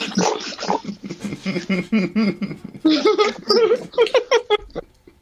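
People laughing loudly in quick bursts, turning to high-pitched squeals about two and a half seconds in.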